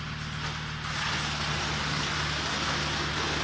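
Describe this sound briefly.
40 hp mobile wood chipper running steadily.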